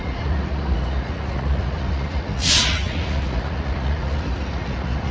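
Diesel locomotives idling in a rail yard with a steady low rumble, and a short, sharp hiss of released air about two and a half seconds in.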